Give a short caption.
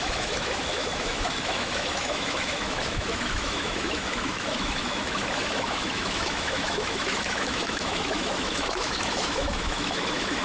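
Shallow rocky stream running and trickling over stones, a steady rushing of water. A few light knocks sound over it.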